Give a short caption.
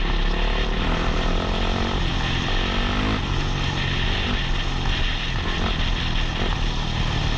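Dirt bike engines running and revving through the gears, the pitch climbing in several runs as the bikes accelerate, over a heavy wind rumble on the microphone.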